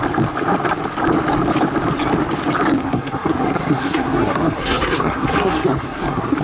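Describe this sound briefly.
Steady rush of wind on the microphone and water along the hull of a Santana 525 sailboat under sail.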